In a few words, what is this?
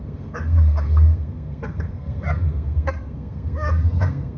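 parakeet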